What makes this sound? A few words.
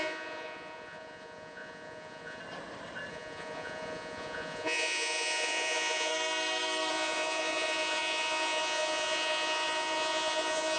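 train horn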